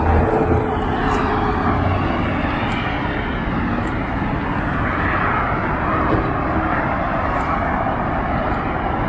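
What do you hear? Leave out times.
Steady road-traffic noise from cars on a wide city street, tyres and engines blending into a continuous wash.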